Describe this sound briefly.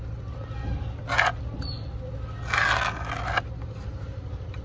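Pencil scratching on a rough wooden plank in short strokes, tracing a spoon outline around a wooden template, over a low steady hum.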